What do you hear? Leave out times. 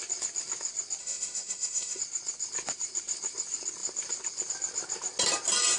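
Night insects chirping.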